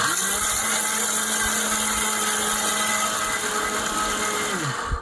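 Orpat mixer grinder's motor running at full speed with its blades spinning in a small steel jar, a loud steady whirr. Just after the start it dips briefly and spins back up, and about four and a half seconds in it is switched off and winds down to a stop.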